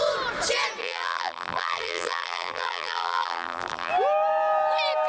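A group of boys shouting and chanting together, celebrating their team's win. About three and a half seconds in, they break into a long, drawn-out cheer held on one note.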